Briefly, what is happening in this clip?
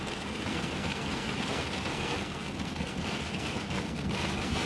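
Heavy rain pelting a vehicle's windshield and roof, heard from inside the vehicle.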